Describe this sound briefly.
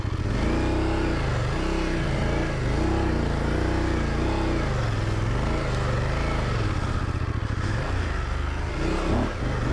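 Off-road motorcycle engine running hard, its revs rising and falling over and over, as the bike is pushed through deep sand.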